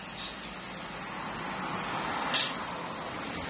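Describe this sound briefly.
Steady roar of a gas wok burner under a wok of frying noodles.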